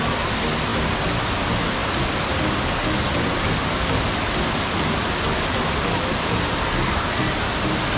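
Steady rush of a waterfall heard close up: an even, unbroken noise of falling water.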